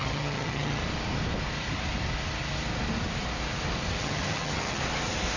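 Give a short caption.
Gas pressure washer running steadily, its engine humming under the hiss of the high-pressure jet blasting a concrete walkway.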